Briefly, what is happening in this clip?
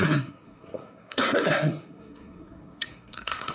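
Hard strawberry lollipop being bitten and crunched between the teeth.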